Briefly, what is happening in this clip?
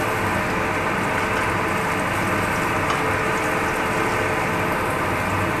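Minced garlic sizzling steadily in hot oil in a frying pan.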